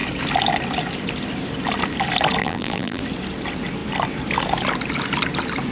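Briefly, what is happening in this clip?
Water trickling and bubbling in an aquarium tank, a steady wash with small irregular splashes throughout.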